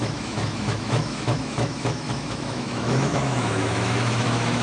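Semi truck's turbocharged diesel engine running with an irregular popping rhythm, then about three seconds in it revs up and holds loud, with a turbo whistle rising in pitch.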